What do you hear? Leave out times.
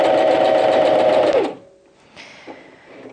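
Bernette 05 Academy heavy-duty mechanical sewing machine stitching free-motion with the feed dogs dropped, running at a steady, even speed.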